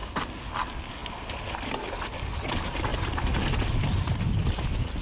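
Mountain bike rolling down a dirt trail: tyre noise over the ground and irregular rattling knocks from the bike over bumps, over a steady wind rumble on the microphone.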